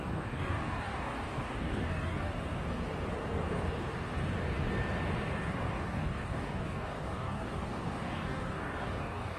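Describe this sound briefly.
Arriving jet airliner's engines: a steady, even rush of engine noise, with a faint high whine coming through now and then.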